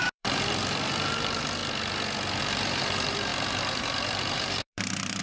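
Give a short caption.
Small lawn and garden tractor engines running steadily under load while pulling a weighted sled, in several short stretches that cut abruptly from one tractor to the next.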